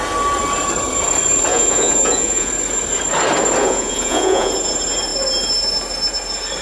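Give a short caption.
Empty coal-train wagons' steel wheels squealing against the rail on a curve.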